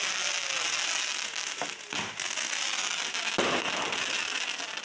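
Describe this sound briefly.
A fireworks battery firing shots skyward with a steady crackling hiss.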